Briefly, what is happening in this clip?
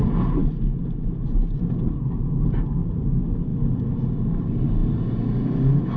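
A 1996 Subaru Impreza WRX STi's turbocharged flat-four engine, heard from inside the cabin, is driven hard. The revs rise and fall again and again.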